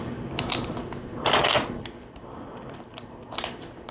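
Plastic LEGO pieces clicking and clattering as they are handled and fitted onto the model: a few separate light clicks, with a brief louder rattle about one and a half seconds in.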